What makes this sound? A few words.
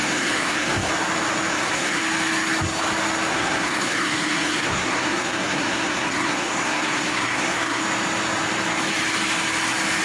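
shop vacuum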